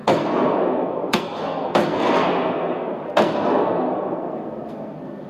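Revolver fired four times at uneven intervals in an indoor shooting range, each shot a sharp crack followed by a long echo dying away in the hall.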